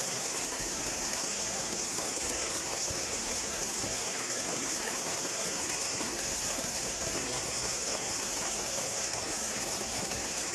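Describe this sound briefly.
Small river rushing and splashing over boulders in a short cascade: a steady, even rush of water with no change.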